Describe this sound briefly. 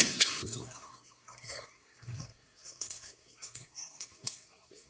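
Small irregular metal clicks and taps of wire terminal lugs and a screwdriver against a screw terminal block as heating-element wires are fastened in an electrical control cabinet.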